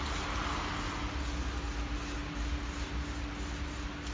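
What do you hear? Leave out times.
Aerosol spray paint can hissing in several long bursts as black paint is sprayed onto a car tail light housing, over a steady low hum.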